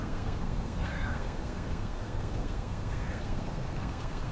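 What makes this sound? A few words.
crow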